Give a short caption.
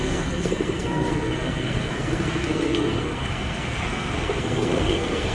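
Domestic pigeons cooing, a series of low, repeated coos over a steady low background hum.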